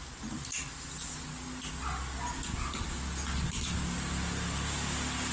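Eating sounds: two people chewing bamboo shoot and pork with a scatter of short sharp clicks and mouth noises, over a steady low hum.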